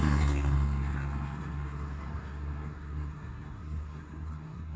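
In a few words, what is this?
car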